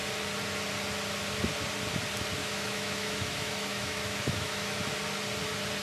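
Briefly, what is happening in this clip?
Electric standing fan running steadily: an even whir of air over a low motor hum, with a few faint taps scattered through.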